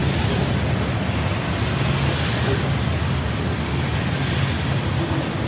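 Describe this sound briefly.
Freight train of covered hopper cars rolling past: a steady rumble of steel wheels on rail, with occasional faint clicks over the rail joints.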